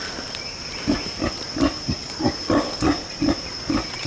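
A gorilla grunting in a steady rhythm, about three short grunts a second, starting about a second in, with a faint steady high-pitched whine underneath.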